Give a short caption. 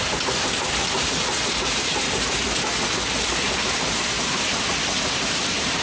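A train of coaches passing with its wheels clicking over the rail joints.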